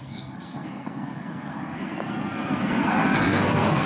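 Distant engine noise, a steady low rumble that grows louder over the last two seconds as something motorised approaches.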